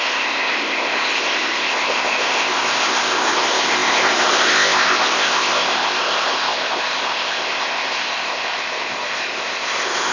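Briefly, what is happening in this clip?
Freight cars of a long train rolling past at close range: a steady rumble and rattle of steel wheels on the rails, with a faint, wavering high squeal from the wheels.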